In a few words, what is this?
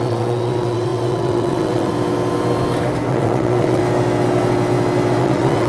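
milkshake machine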